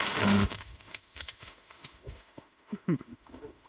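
A 22 kV overhead power line crackling with an electrical discharge: a sharp, loud buzzing crackle lasting about half a second shortly after the start, then faint scattered crackles. A person's voice follows near the end.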